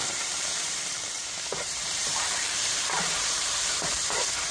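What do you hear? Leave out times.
Chopped garlic sizzling in oil in a nonstick frying pan, with many small taps and pops as it is stirred.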